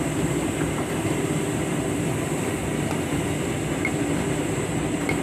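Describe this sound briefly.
Candy front-loading washing machine drum tumbling a big load in sudsy water: a steady motor and drum rumble with water sloshing, and a few faint ticks.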